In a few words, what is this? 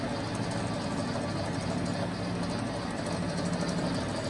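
lathe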